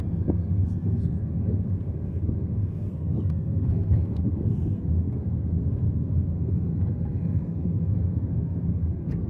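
Steady low rumble of a car's engine and tyres on the road, heard from inside the moving car.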